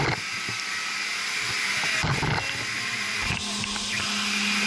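Steady mechanical whir of running circulating pumps, with loud scraping knocks as a metal rod works against the inside of the pump's cast-iron strainer housing, twice. A low steady hum comes in about three seconds in.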